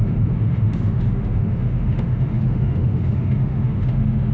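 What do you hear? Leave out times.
Steady road noise inside a moving car's cabin: a low rumble of tyres and engine while driving at a constant pace.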